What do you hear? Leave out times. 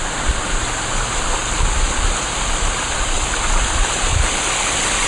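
Pondless waterfall.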